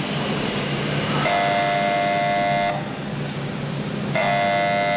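Warning horn of a self-propelled heavy-load transporter moving a ship's hull section: a buzzing tone of about a second and a half that repeats every three seconds, twice within the span and starting again near the end. Under it runs a steady low engine hum.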